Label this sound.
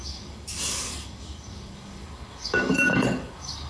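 stirring and pouring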